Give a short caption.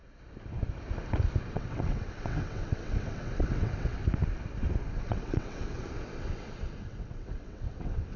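Surf washing and breaking around the angler, with wind buffeting the action camera's microphone and scattered sharp knocks and clicks from handling the rod.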